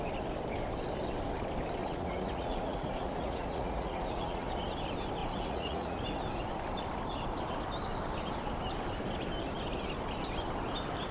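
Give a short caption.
Steady road and wind noise from a camera travelling along an asphalt road, with a constant patter of small clicks and rattles.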